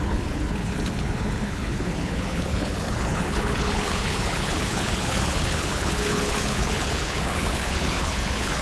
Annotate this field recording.
Dźwięki nagrano podczas pikniku zrealizowanego przez Instytut Kultury Miejskiej. Nagrania dokonano z wykorzystaniem mikrofonów kontaktowych.